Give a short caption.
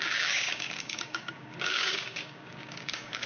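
Plastic bottle of calcium-magnesium-zinc tablets being handled: the cap is twisted with a click, and the tablets rattle and clatter against the plastic in two loud spells with scattered clicks between.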